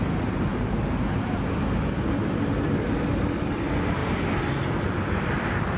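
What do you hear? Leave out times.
Steady din of busy road traffic, a continuous engine hum with no break.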